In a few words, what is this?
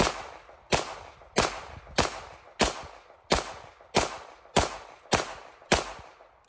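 pistol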